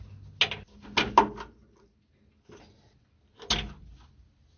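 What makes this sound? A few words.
power tool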